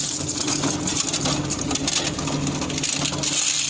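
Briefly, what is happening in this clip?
Industrial shredding machine running: a steady motor hum under continuous noise.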